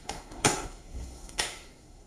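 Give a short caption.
Hand wrench tightening a bolt on the fountain's base.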